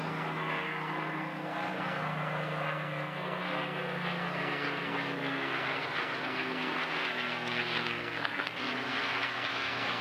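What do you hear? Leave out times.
Avro Lancaster bomber's four Rolls-Royce Merlin piston engines droning in flight, joined by escorting single-engine propeller planes. It is a loud, steady propeller drone of several tones whose pitch slowly wavers as the formation passes.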